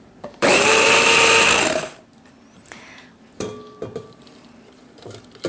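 Electric mini chopper whirring steadily for about a second and a half as it purées raspberries, then stopping. A few light knocks follow as the bowl is handled.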